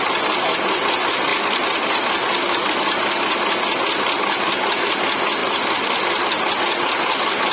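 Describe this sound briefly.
Automatic chewing gum machine running at speed: a loud, steady, fast mechanical clatter.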